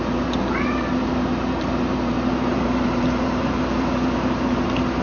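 Beef jerky dehydrator's fan motor humming steadily, with a short faint meow about a second in.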